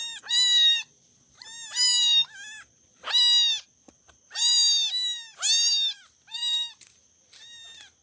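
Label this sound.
kitten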